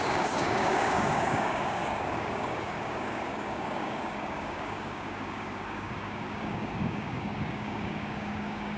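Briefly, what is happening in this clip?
Airbus A220-300's twin Pratt & Whitney PW1500G geared turbofans at takeoff thrust: a steady jet roar as the airliner lifts off and climbs away.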